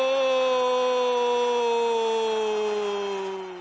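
A TV football commentator's long drawn-out goal cry, 'Goooool', held on one note that slowly falls in pitch and fades out near the end.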